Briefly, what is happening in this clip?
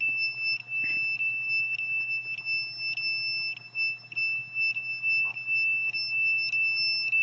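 Handheld electromagnetic-field meter sounding a high-pitched alarm tone as it is held against the body.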